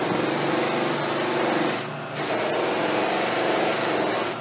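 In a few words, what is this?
sanding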